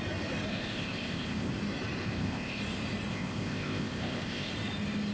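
Double-stack intermodal well cars rolling past: a steady rumble of steel wheels on rail.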